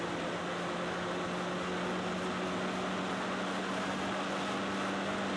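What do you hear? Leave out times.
Mitsubishi Lancer Evolution III's turbocharged four-cylinder engine pulling hard, heard from inside the cabin.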